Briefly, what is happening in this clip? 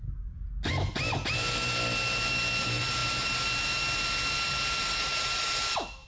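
Power tool spinning a nut off a leaf-spring pack bolt.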